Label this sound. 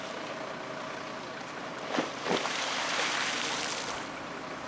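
waves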